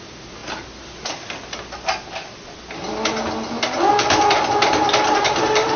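Brother Laura Ashley edition computerized sewing machine starting up about three seconds in and stitching, its motor whine stepping up in pitch a second later over rapid needle clicking. Before it starts there are only a few faint clicks of fabric handling.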